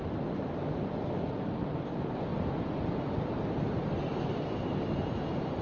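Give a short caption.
A steady rushing background noise, even and unchanging, with no distinct events.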